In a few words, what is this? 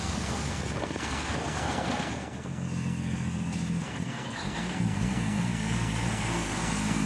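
truck traffic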